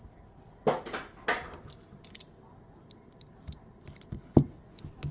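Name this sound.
plastic wrap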